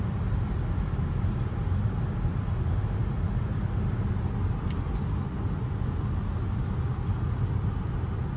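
Steady low rumble of road, tyre and wind noise inside the cabin of a Volvo XC60 D5 diesel cruising at about 140 km/h.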